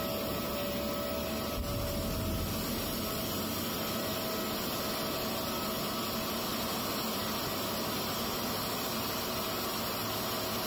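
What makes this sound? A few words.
jet engine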